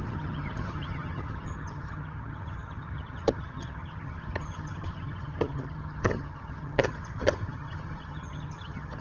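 A skateboard knocking on concrete as it is handled and set down on the lip of a skate bowl: about six sharp, separate knocks over a few seconds, the loudest two half a second apart near the end, over a steady outdoor background hum.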